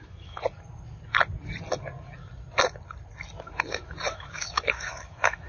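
Macaque drinking from a small drink carton held to its mouth: irregular wet mouth clicks and slurps, with crinkling of the carton.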